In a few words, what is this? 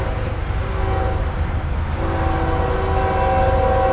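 train horn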